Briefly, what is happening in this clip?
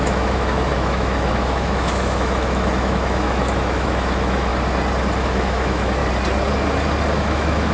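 Heavy diesel engine of the construction machinery running steadily as it lifts the wreck.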